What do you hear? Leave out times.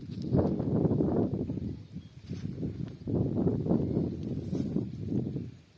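A freshly caught fish thrashing against a nylon cast net and the grass while being picked out by hand.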